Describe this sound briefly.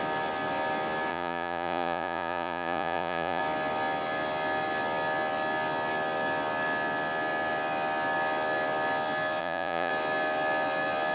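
Jet airliner's engines heard from inside the passenger cabin: a steady hum made of many held tones over a rushing noise, unchanging in pitch.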